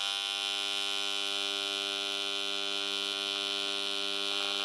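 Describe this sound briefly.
AC TIG welding arc from a Lincoln Invertec V205-T welding cast aluminum.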